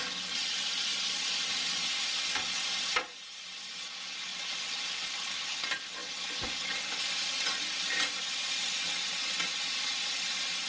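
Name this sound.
frying burgers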